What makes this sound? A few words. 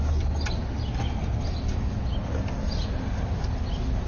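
hand tools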